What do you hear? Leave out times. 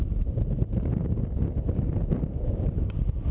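Wind rushing over the microphone of a paraglider pilot's camera in flight: a steady low rumble that swells louder in gusts several times.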